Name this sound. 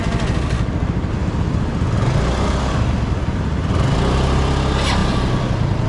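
motor scooter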